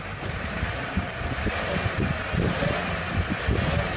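Nissan Patrol engine running while the stuck 4x4 sits in a ditch, its left wheel spinning freely in the air with no traction. Wind buffets the microphone in irregular low thumps.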